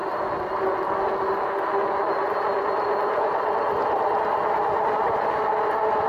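RadRover electric fat-tyre bike riding along pavement and speeding up: a steady hum of several tones from its rear hub motor and tyres, slowly growing louder.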